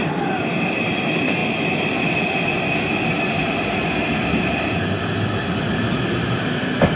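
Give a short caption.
A Tobu 500-series Revaty electric limited-express train running past.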